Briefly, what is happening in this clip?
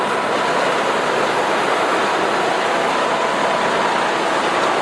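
Truck-mounted Heizohack wood chipper running steadily while it chips logs.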